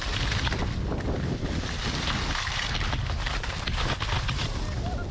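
Wind rushing over the microphone of a camera carried by a skier moving downhill, a heavy steady rumble. Skis scrape and hiss over packed, groomed snow underneath it.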